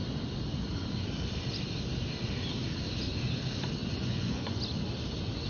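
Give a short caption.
Outdoor ambience: a steady low rumble of wind on the microphone.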